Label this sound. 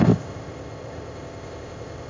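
cabinet door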